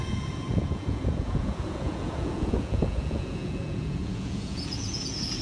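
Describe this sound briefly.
LNER Azuma train pulling into the platform and slowing to a stop.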